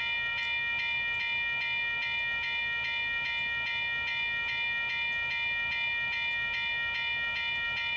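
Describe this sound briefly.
Railway level-crossing warning bell ringing continuously, a steady high ringing over the low rumble of freight cars rolling slowly past through the crossing.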